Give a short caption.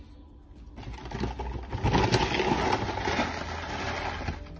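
Fruit muesli being spooned onto yogurt in ceramic bowls. There are a few light clicks of a metal spoon on the bowls.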